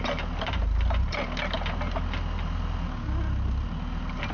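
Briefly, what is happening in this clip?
Bobcat 435 compact excavator's diesel engine running and swelling under load.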